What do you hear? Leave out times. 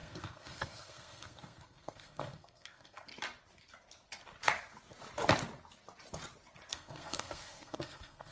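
Pet mini pigs and a pug making small animal noises around a table.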